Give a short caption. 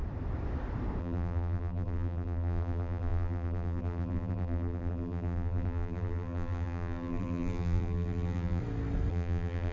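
Motorcycle engine revving, its pitch rising and falling, over a steady rush of surf and wind on the microphone.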